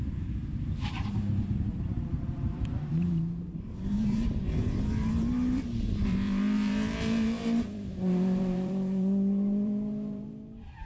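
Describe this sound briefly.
Classic rally car engines revving hard as the cars accelerate along the stage, in a run of short clips. Each engine climbs in pitch and drops back at the gear changes.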